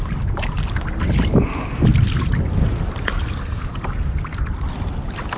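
Wind buffeting the microphone and choppy water lapping against a kayak's hull, with a few short knocks and clicks from gear on the boat.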